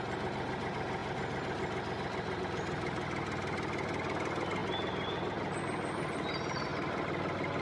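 Tractor engine running steadily, with a few faint high bird-like chirps a little past halfway.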